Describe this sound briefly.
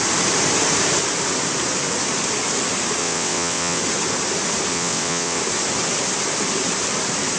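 Rocky mountain stream rushing and cascading over boulders.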